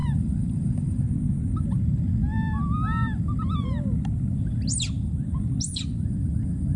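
Baby monkey calling: a string of short, arching coos, then two loud, high-pitched screams about a second apart near the end, over a steady low rumble.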